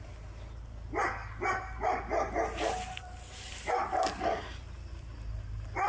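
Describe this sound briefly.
A dog barking in three quick runs of short barks.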